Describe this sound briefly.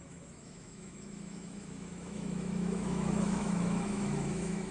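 A road vehicle passing by.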